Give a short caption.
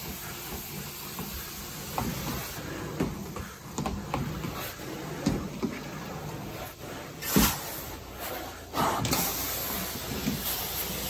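Carpet-cleaning extraction wand worked over carpet: a steady hiss of spray and vacuum suction, broken by irregular short surges and a few louder rushes as the wand is pulled across the pile.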